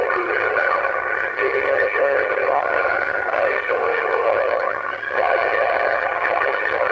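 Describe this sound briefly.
A distant station's voice coming in over a Uniden HR2510 10-meter radio's speaker, talking without a break, narrow and telephone-like with band noise under it.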